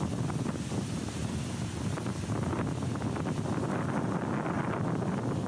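Heavy ocean surf breaking and washing up the beach, with wind buffeting the microphone.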